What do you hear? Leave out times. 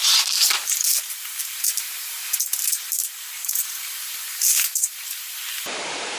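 Small metal screws, bolts and nuts clinking and rattling in clear plastic parts trays as fingers pick through them.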